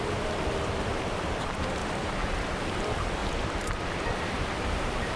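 Mountain stream's rushing water, a steady, even roar. Near the end the deep rumble drops away and it turns a little quieter.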